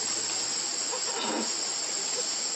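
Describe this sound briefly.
Steady high-pitched insect chorus of the forest.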